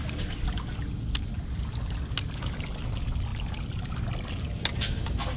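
Light water sloshing and trickling over a low rumble, with a few sharp clicks, as a big lure is reeled back across the water on a baitcasting rod and reel.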